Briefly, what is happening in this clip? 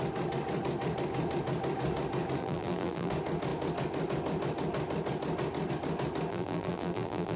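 CNY computerized embroidery machine running steadily, its needle stitching at a fast, even rhythm as the hoop moves a test design under it after repair.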